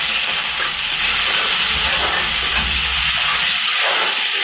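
Sliced onions and green chillies sizzling in hot oil in a metal kadhai while being stirred, with the stirring scraping through a steady frying hiss.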